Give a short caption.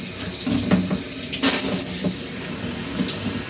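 Water running from a handheld shower head, spraying onto a wet dog in a plastic tub.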